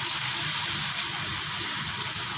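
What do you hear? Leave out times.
Chopped onion and grated carrot sizzling in oil in a frying pan, a steady hiss, as they are stirred with a spatula.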